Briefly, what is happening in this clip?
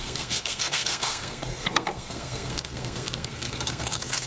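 A knife sawing through the crisp breadcrumb crust of a deep-fried hot dog in a paper sleeve on a wooden board, crunching and scraping in several bursts.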